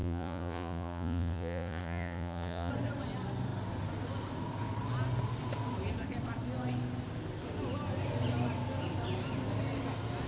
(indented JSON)
{
  "title": "Cancha de futbol, Mompós, Bolívar, Colombia - Partido en la tarde",
  "date": "2022-04-22 15:32:00",
  "description": "Un grupo de jóvenes juegan fútbol en una cancha de tierra junto al río Magdalena",
  "latitude": "9.23",
  "longitude": "-74.42",
  "altitude": "23",
  "timezone": "America/Bogota"
}